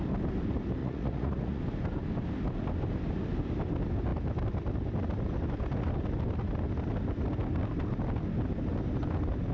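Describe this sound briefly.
Motorcycle riding: heavy wind noise on the microphone over the steady drone of the engine.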